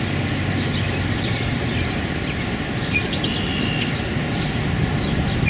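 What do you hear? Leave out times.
Steady low outdoor rumble of distant traffic, with a bird's short high call repeating several times.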